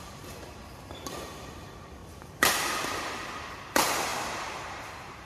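Badminton rackets striking a shuttlecock during a doubles rally. There are a few light hits, and in the middle two much louder hits about a second and a half apart, each ringing out in the hall's echo.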